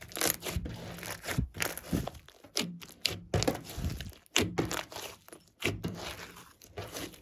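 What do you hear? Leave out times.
Hands squeezing, stretching and pressing glossy slime with clay and glitter mixed in. It gives a busy, irregular run of sticky crackles and squelches that keeps up throughout.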